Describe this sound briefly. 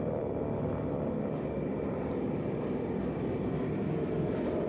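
Vintage twin-engine piston propeller aircraft in formation, a Douglas DC-3 with three Beechcraft 18s, flying past with the drone of their radial engines. The sound builds steadily louder as they come overhead, and the engine pitch bends downward as they pass.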